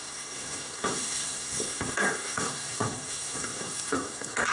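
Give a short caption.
Chopped onions sizzling in oil in a stainless steel kadai, with turmeric and salt just added, while a steel ladle stirs them.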